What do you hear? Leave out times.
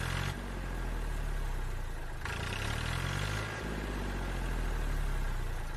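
Tractor engine sound running steadily at a low pitch.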